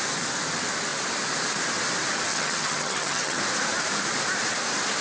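Steady hiss of wet snow and rain falling.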